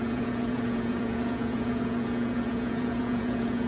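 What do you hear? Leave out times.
Electric potter's wheel motor running at a steady speed, a constant hum with no change in pitch.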